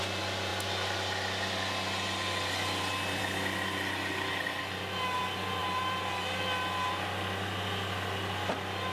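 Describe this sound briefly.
Bobcat MT85 mini track loader running and working.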